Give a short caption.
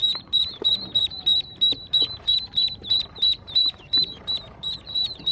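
Newly hatched yellow ducklings peeping.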